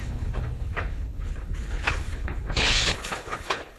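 Large loose printed proof sheets of a picture book being handled and turned: paper rustling and crackling, with a louder swish of a sheet about three seconds in.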